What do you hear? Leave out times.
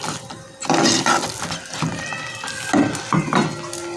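Metal spoon scraping and clinking against a steel cooking pot while ladling out cooked saag.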